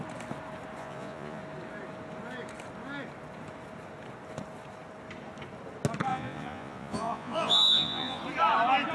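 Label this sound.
football match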